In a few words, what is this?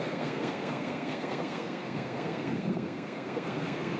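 freight train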